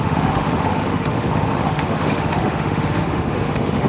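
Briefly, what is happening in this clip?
Motorcycle engine running steadily at cruising speed on the open road, with wind noise over it.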